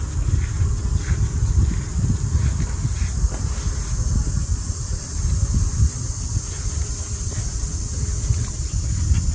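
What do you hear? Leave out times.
Outdoor ambience: a steady high drone of insects over a constant low rumble, with faint sounds of a dog moving about.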